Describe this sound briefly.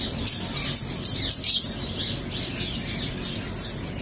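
A flock of Fischer's lovebirds chattering in an aviary.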